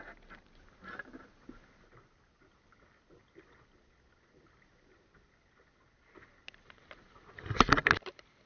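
Sailing kayak moving through choppy water: light splashing and rustling at the hull, then a loud burst of clattering knocks and splashing about eight seconds in, and a single click near the end.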